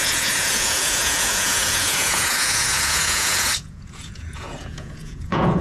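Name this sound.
spray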